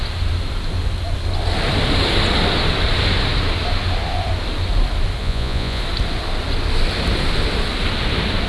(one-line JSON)
{"title": "馬祖港, Nangan Township - In the beach", "date": "2014-10-15 08:24:00", "description": "Sound of the waves, In the beach", "latitude": "26.16", "longitude": "119.92", "altitude": "10", "timezone": "Asia/Taipei"}